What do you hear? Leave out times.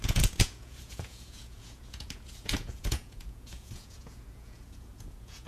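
Tarot cards being handled: a few separate sharp taps and flicks of the cards.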